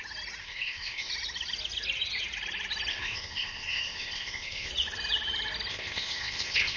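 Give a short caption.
Many songbirds chirping and trilling continuously, over a steady high insect chirring.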